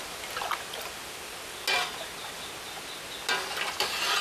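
Long metal ladle stirring and scooping broth in a large aluminium stockpot, knocking against the pot twice about a second and a half apart with a short metallic ring, plus a few lighter clinks over a steady hiss.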